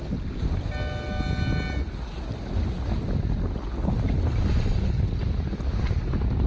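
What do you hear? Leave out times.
Wind buffeting the microphone and water rushing along the hull of a J/109 racing sailboat under sail in a chop, a loud steady rumble.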